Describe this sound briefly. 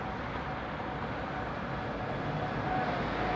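Articulated lorry coming round a roundabout and passing close by.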